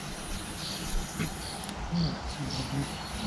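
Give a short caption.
Outdoor lakeside ambience.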